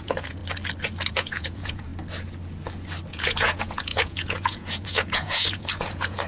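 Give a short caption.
Close-up crunching and chewing of crispy sauced fried chicken, with irregular sharp crunches and bites throughout, over a steady low hum.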